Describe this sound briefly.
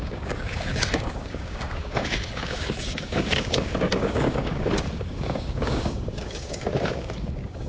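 Wind buffeting the microphone, with water slapping against the hull of a small inflatable boat in uneven knocks and gusts.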